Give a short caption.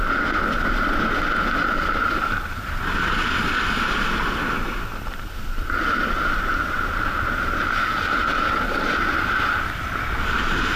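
Snow hissing and scraping under a rider sliding down a groomed run, with wind buffeting the microphone.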